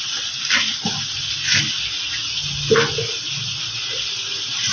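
A kitchen knife cutting an onion on a wooden chopping board: four sharp knocks about a second apart, over a steady hiss.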